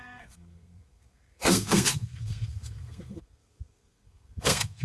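Hunting gun firing: two sharp loud cracks a quarter second apart, a few faint clicks, then another crack near the end.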